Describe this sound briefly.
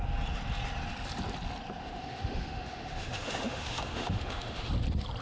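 A fishing boat's motor running with a steady whine.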